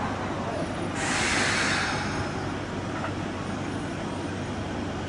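Kintetsu limited express train running away along the track, its wheels and rails giving a steady noise. A brief rushing hiss swells about half a second in and fades.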